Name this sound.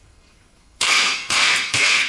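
pistol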